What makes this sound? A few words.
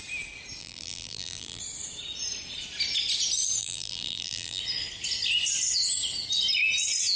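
birds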